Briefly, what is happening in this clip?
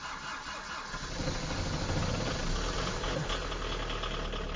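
Opel Astra G diesel engine cold-starting in freezing, snowy weather.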